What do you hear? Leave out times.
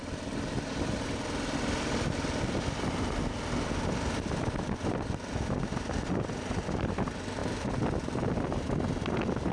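Motorcycle engine running at a steady riding pace, heard from on the bike, with uneven buffeting and road noise.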